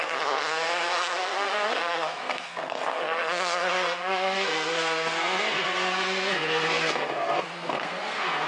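World Rally Car's turbocharged four-cylinder engine accelerating hard through the gears. Its note climbs and drops back several times as it shifts up, with a couple of brief lifts off the throttle.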